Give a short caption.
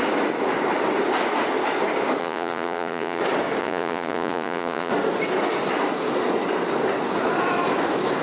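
Kawasaki R68A subway train pulling into an underground station, its cars rolling past close by with the wheels clicking over the rail joints.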